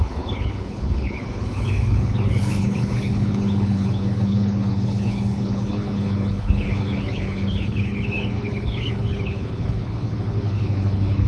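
A steady low mechanical hum with birds chirping, in a short spell at the start and again about two-thirds of the way through.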